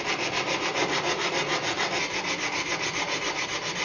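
Coarse 80-grit sandpaper wrapped round a wooden spoon handle rubbing back and forth in the curved coped cut of a wooden skirting board, a steady rasping in rapid, even strokes. It is hand-sanding to fine-tune the scribed profile of an internal corner piece.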